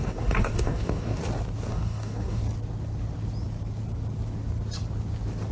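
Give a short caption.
Steady low hum of idling motorcade vehicles outdoors, with faint bird chirps.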